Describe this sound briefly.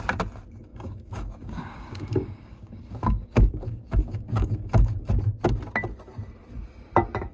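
Irregular clinks and knocks of metal engine parts being handled, as the aluminium cylinder head of a Sea-Doo Rotax 951 two-stroke engine is lifted and turned over.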